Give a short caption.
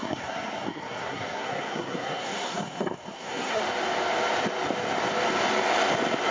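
A container freight train passing at speed: a long, continuous rumble of wagons over the rails.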